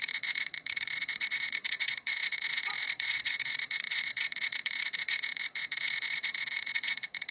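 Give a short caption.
GQ Geiger counter beeping on every count so fast that the beeps merge into a dense, steady chatter.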